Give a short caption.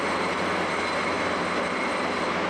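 DD51 diesel-hydraulic locomotive pulling a passenger train slowly out along the platform, its diesel engines running with a steady drone and a low hum underneath.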